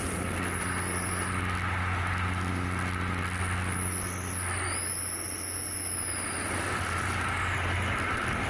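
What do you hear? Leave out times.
Light aircraft's engine and propeller droning steadily under rushing wind from the open jump door.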